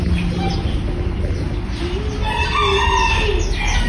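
Domestic fowl calling: one long crow-like call with a wavering pitch starting about two seconds in, with fainter calls near the start, over a steady low hum.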